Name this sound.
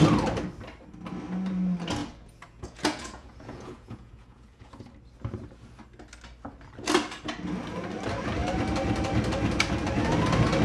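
sewing machine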